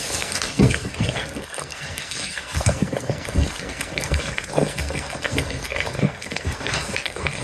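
Two puppies eating wet food from a steel bowl: faint, irregular chewing and smacking with small clicks, and one louder knock about a second in.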